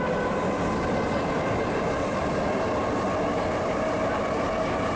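Prague metro train heard from inside the carriage while running between stations: a steady, loud rumble of wheels and running gear, with a whine that slowly rises in pitch.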